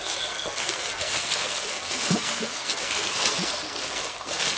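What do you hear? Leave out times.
Steady rain with water trickling and dripping, many short drips throughout.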